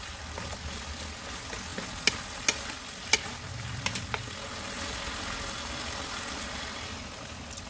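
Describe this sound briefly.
Chicken and vegetables sizzling in a pan as they are stirred, with sharp clicks of the wooden spatula against the pan.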